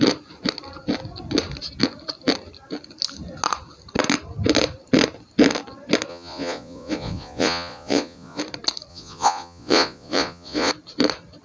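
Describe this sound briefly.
Slate pencils bitten and chewed right at an earphone microphone.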